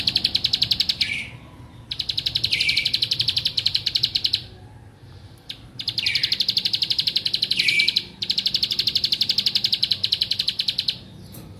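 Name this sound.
prinia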